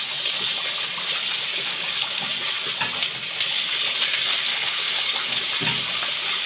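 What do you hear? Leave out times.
Beef and onions sizzling steadily in hot oil in a frying pan.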